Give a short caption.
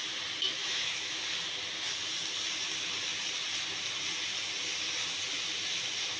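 Cabbage and pointed gourd sizzling as they are stir-fried in a pan: a steady hiss.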